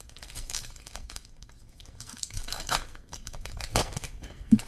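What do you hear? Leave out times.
Crinkling of a trading-card pack wrapper as it is torn open and handled, in irregular crackling bursts.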